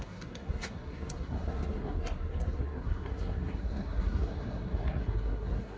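Low steady vehicle rumble, with a scatter of small sharp clicks and taps from a plastic windscreen phone mount being handled while it is superglued.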